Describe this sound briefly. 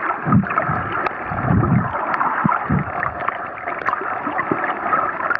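Water heard underwater through an action camera's waterproof housing: a steady muffled rushing with gurgling, broken by several short low thumps spread through.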